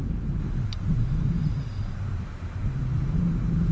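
Steady low outdoor rumble with a faint hum, and a single short click about a second in.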